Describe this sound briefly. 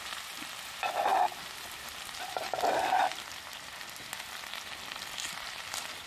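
Sliced potatoes and onions sizzling in an oiled cast iron pan over a wood fire, with a spatula stirring and scraping them.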